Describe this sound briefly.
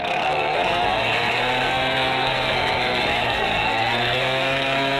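Petrol rail saw (a two-stroke abrasive disc cutter) cutting through a steel rail.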